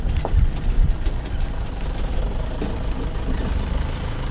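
Low, steady rumble of a jeep's engine moving slowly just ahead, mixed with the rattle of a bicycle rolling over a rutted dirt track, with a couple of short knocks about half a second and a second in.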